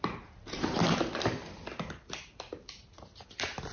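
Paper rustling and light handling knocks as a sheet of paper is searched out and picked up, with the loudest rustle about a second in.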